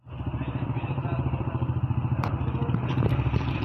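Motorcycle engine idling close by: a steady, rapid putter, with a sharp click about two and a half seconds in.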